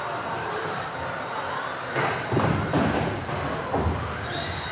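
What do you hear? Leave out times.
Several electric RC off-road buggies racing at once, their motors whining up and down in pitch as they accelerate and brake, over a steady hiss of tyres and drivetrains.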